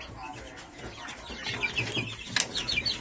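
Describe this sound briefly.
Chickens in pens.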